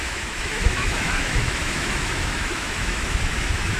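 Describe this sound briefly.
Small sea waves washing onto a sandy beach, a steady hiss of surf, with wind rumbling on the microphone.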